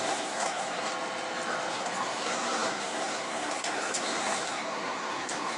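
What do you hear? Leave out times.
Raccoons eating dry dog-food kibble from a dish.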